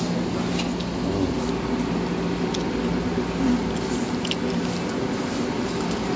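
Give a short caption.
Steady machine hum with a few steady tones, and scattered small clicks and crackles of sandwich paper being handled.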